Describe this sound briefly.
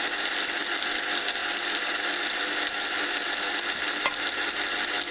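CNC lathe turning a part: a steady, many-toned mechanical whine from the spindle drive.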